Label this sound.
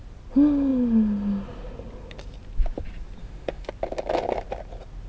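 voice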